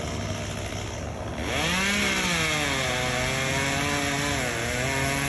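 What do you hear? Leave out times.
Chainsaw running up in a tree.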